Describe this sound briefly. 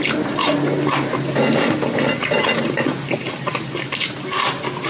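Close-up chewing and biting of food, with irregular wet mouth clicks and soft crunches.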